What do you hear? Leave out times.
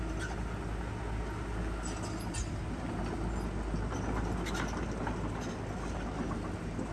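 Diesel engines of heavy earthmoving machinery running steadily, with a strong low rumble and occasional brief clanks.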